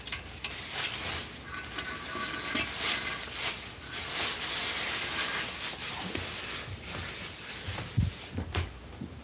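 Rustling and scraping handling noise close to the microphone, with a sharp click about two seconds in and another near the end, as a trombone and its mouthpiece are handled.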